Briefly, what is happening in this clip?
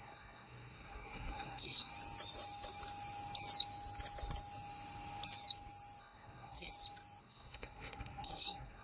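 Female white-eye calling.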